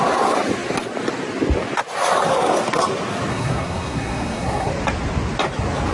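Skateboard wheels rolling on a concrete bowl, the rolling noise swelling and fading as the rider carves. Several sharp clacks from the board are heard, the loudest about five seconds in.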